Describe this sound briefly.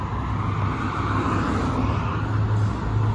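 ZiU-682G trolleybus drawing up to a stop: tyre and road noise swell as it nears, over a steady low hum.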